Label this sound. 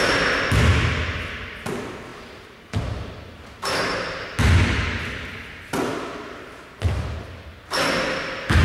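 basketball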